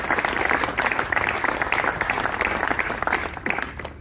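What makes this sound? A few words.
audience applause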